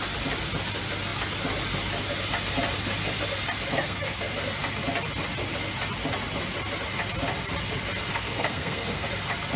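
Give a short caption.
Automatic EE core assembly and taping machine running: a steady hissing noise over a constant low hum, with faint ticks of its mechanisms.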